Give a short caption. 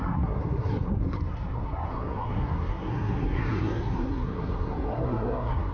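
Wind rushing and buffeting over the microphone of a road bike descending fast.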